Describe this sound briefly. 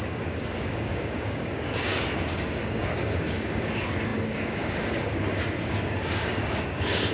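CSX freight train of autorack cars rolling steadily past, a continuous low rumble of the wheels on the rails.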